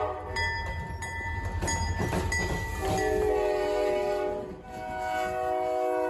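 Train horns over rolling train noise with wheel clicks: a short blast just after the start, then a multi-note chord horn sounded in two long blasts in the second half. The sound cuts off abruptly at the end.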